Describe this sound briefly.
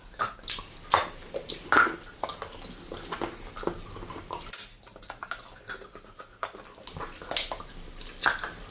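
Close-miked mouth sounds of two people sucking and licking round hard-candy lollipops: wet smacking and slurping with many irregular sharp clicks.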